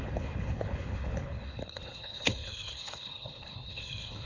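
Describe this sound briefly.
Footsteps and rustling in dry leaf litter.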